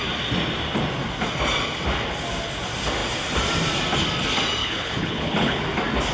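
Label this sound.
passenger train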